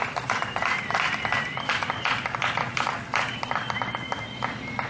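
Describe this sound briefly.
Spectators clapping and cheering for a horse-and-rider round.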